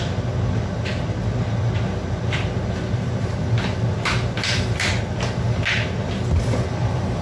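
Pot of molokhia stew simmering under a glass lid on a gas stove: scattered sharp pops and clicks over a steady low hum, with a cluster of louder clicks a little past halfway and a single dull thud near the end.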